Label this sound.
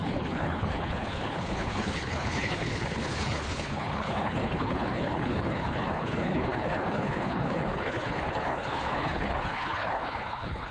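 train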